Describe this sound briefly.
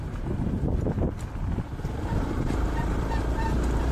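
Motorcycle engine running with wind buffeting the microphone while riding a rough dirt track.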